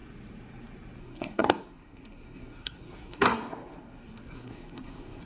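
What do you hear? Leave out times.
A small retail box of replacement sunglass lenses being opened and handled.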